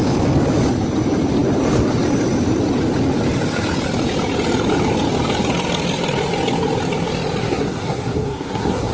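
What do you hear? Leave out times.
Nilgiri Mountain Railway train, hauled by a diesel locomotive, running along the line.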